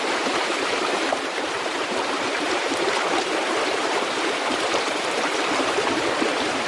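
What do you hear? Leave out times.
Steady, even rushing of running water, with no deep rumble and no separate splashes or clicks.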